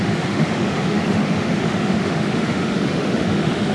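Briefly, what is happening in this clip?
Steady rushing of a small waterfall pouring into a mountain stream pool.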